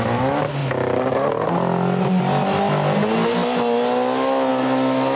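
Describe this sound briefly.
Peugeot 309's engine revving hard again and again as the car is thrashed around.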